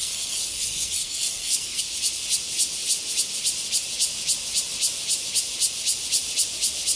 長虹橋, Fengbin Township - Cicadas sound
Cicadas sound, Traffic Sound
Zoom H2n MS +XY